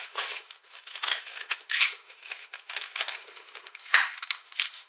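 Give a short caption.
Knife blade cutting into a dry bar of soap, the scored surface breaking off in small cubes with dense, crisp crackling crunches.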